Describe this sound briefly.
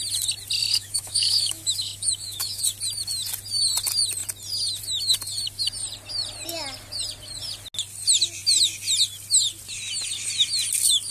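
A group of young chicks peeping without pause.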